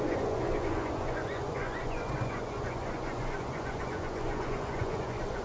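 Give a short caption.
A flock of geese calling continuously in a dense chatter.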